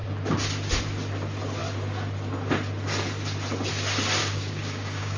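Samsung WW10N645RBW front-loading washing machine in its wash cycle: a steady low hum, with water and laundry swishing in the turning drum twice in the middle, and a few light knocks.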